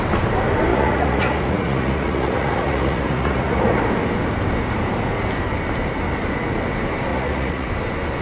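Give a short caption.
Train running past.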